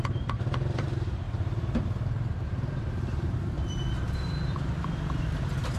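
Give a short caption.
A cleaver chopping grilled braised pork on a chopping board.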